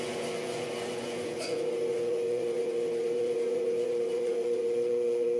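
Bandsaw motor running on a triac-based SCR speed controller, a steady electrical hum with a whine. About one and a half seconds in there is a click and the hum steps louder and a touch higher as the knob is turned: the controller cannot slow this motor down.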